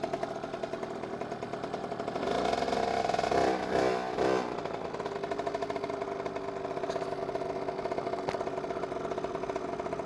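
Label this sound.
motorcycle engine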